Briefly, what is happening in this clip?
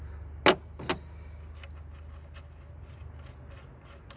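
A wrench turning the nut off the alternator's battery-cable terminal stud.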